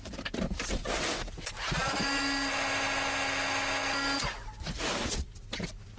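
Rummaging and knocking in a cardboard box, then a 1600-watt heat gun switched on: its fan whine rises, runs steadily for about two seconds and cuts off abruptly.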